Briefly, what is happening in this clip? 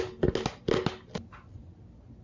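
A few sharp knocks.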